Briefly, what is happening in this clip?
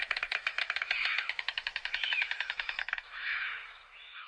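White storks clattering their bills on the nest: a rapid, dry, machine-gun-like rattle of clicks in the head-thrown-back greeting display.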